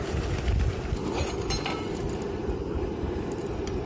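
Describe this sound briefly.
Metal beer cans clinking and being handled.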